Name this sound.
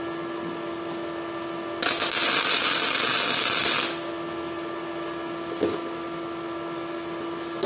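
power tool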